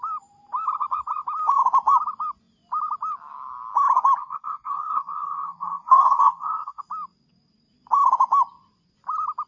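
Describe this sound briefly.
Zebra dove (perkutut) cooing.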